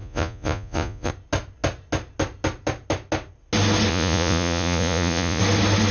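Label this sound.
hammering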